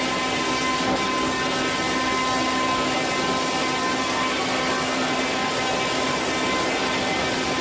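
Log debarking machine running, its spinning cutter heads grinding the bark off a turning log: a steady, dense machine noise with a constant hum.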